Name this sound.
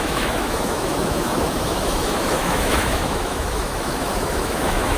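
waves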